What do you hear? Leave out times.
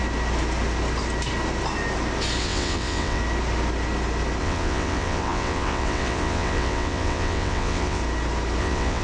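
Wood-Mizer band sawmill and Baker edger running together: a loud, steady mechanical din with a constant high whine over a deep hum, turning harsher and hissier for a couple of short stretches.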